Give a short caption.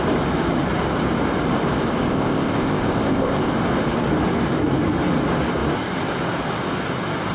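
Falling water rushing and splashing steadily down a cave shaft, a loud, even noise with no breaks.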